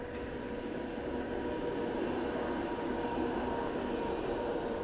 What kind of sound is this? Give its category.
Soundscapes > Urban